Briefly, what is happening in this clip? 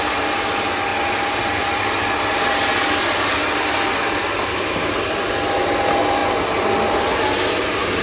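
Handheld hair dryer blowing steadily, an even rushing hiss with a faint motor whine.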